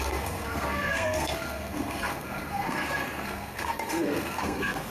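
A rice-flour batter with egg and milk being mixed by hand in a glass bowl: faint, scattered clinks against the glass.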